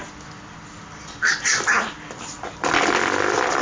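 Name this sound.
puppy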